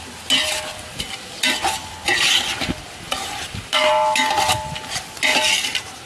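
Long metal spoon stirring in a metal cooking pot, knocking and scraping against its side in about nine ringing clanks, over the sizzle of onions frying in oil.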